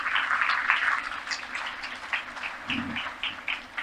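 Audience applauding, dense clapping at first that thins out into scattered single claps.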